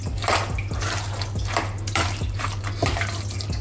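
A spoon stirring thick koottu curry of chickpeas, yam and plantain in a stainless steel pot, with wet squelching and a few sharp clinks of the spoon against the pot.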